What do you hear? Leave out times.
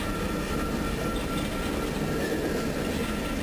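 Empty coal train's open-top coal cars rolling past at speed: a steady rumble and rattle of steel wheels on rail, with a thin high squeal from the wheels held throughout.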